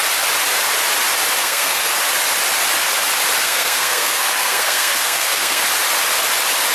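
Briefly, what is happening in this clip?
Waterfall splashing down into its plunge pool: a steady, even hiss, bright with little low rumble.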